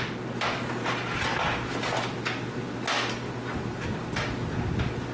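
Power-supply cable connectors clicking and knocking against a computer case while a SATA power connector is being fitted: about ten sharp, irregular clicks, the loudest about three seconds in.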